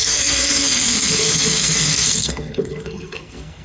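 Water from a single-lever mixer tap running into a vessel basin and down the drain, a steady rushing splash that is cut off abruptly when the tap is shut after about two and a half seconds.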